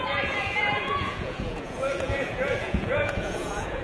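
Several voices shouting at once from around the mat, over dull thuds of bare-fisted punches and kicks landing on the fighters' bodies, one heavier thud about three seconds in.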